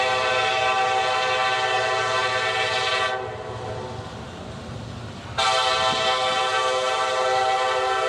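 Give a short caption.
Kansas City Southern diesel locomotive's air horn sounding the grade-crossing signal, long, long, short, long.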